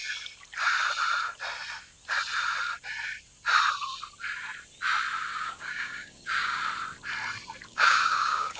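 A man's heavy, fast breathing close to the microphone, about eight breaths in and out with short pauses between, as he plays a fish on a fly rod.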